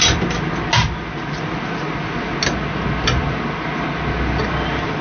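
Metal clicks and knocks as a diesel injector's pipe union is screwed onto a hand-lever injector test pump, the loudest about half a second in and a few lighter ones after it, over a low steady hum.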